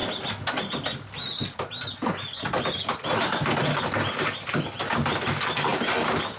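Pigeons in a loft: short, irregular bursts of wing flapping and feather rustling with scattered clicks as the birds are handled.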